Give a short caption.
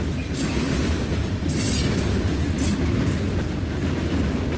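Freight cars of a passing train rolling by: a steady low rumble of steel wheels on the rails, with a clickety-clack as the wheels cross rail joints and a few sharp, high clicks from the wheels.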